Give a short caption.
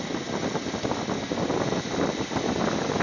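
2005 Honda 50 hp four-stroke outboard motor running as the boat gets under way, growing louder as it speeds up, with water churning behind the stern.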